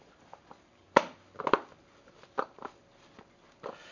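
Handling noise from a spin mop's plastic head and microfiber pad: one sharp plastic click about a second in, then a quick pair of clicks and a few softer knocks and rustles.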